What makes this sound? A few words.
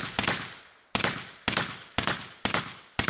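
rifle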